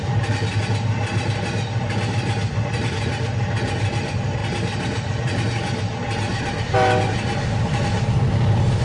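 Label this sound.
steam train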